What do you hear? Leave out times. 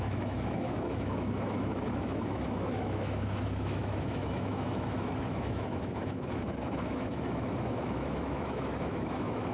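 Freight wagons rolling past at close range: the steady noise of steel wheels running on the rails.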